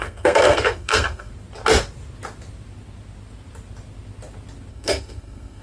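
Plastic clicks and clacks of a cassette being loaded into an Orel 101S-1 cassette deck: the tape going into the holder, the cassette door snapping shut and the transport keys being pressed. There is a run of clicks in the first two seconds, the sharpest about two seconds in, then a pause, then a few more clicks near the end.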